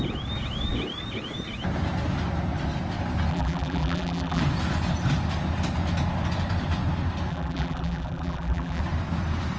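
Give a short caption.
Komatsu crawler bulldozer at work: its diesel engine runs steadily under load, with clanking from the steel tracks and scattered knocks of rock.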